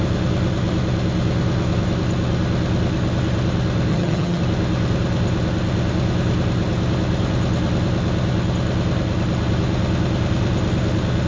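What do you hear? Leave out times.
An engine idling steadily with an even, unchanging low hum and no revving.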